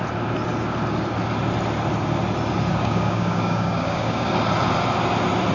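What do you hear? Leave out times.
Steady low engine hum, as of a distant motor running, under even outdoor background noise.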